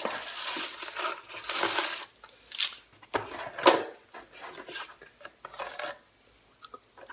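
Paper and packaging rustling and crinkling in bursts as items are handled in and around a cardboard box, loudest about three and a half seconds in.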